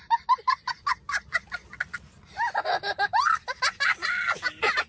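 A young boy laughing hard: first a quick run of short ha-ha bursts, then, about halfway through, longer laughs that rise and fall in pitch.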